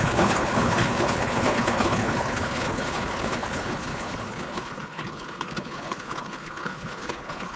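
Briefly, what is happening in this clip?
Rain falling on a camper van, a steady hiss of many small drop hits.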